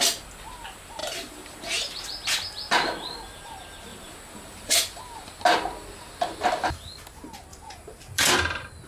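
Plastic cups and plates being knocked and set down into a metal wire dish rack: a string of short sharp clatters, the longest about a second before the end. Birds chirp faintly in the background.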